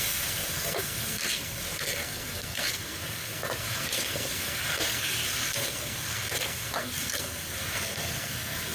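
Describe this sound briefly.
Beef and sliced carrots sizzling in a hot metal wok while a metal spatula stirs them. The spatula makes frequent irregular clacks and scrapes against the pan over a steady frying hiss.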